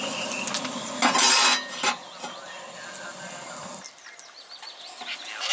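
Metal clinks and clatter from a tent stove and its metal fittings being handled, with one loud scraping rush about a second in, then scattered lighter clicks.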